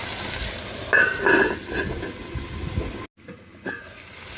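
Tomato and onion mixture sizzling in a clay pot, with two sharp metallic clinks about a second in. The sound drops out abruptly, then stays faint.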